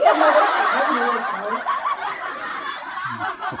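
A woman laughing heartily for about three seconds, with a man's voice near the end.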